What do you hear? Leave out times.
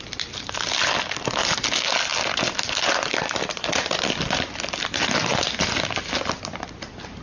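Foil wrapper of a Panini NBA Hoops trading card pack crinkling and tearing as it is peeled open by hand.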